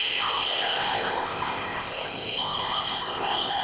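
A theatre audience whistling together: many overlapping, sustained high whistles, a few of them rising in pitch near the end. The whistling is the cue for the hypnotised volunteers to dance faster.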